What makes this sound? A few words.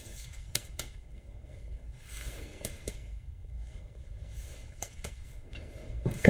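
finger tapping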